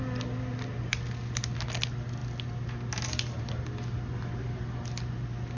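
Paper leaflet from a toy blind bag rustling as it is handled, with scattered light clicks of small plastic building pieces on a wooden table, over a steady low hum.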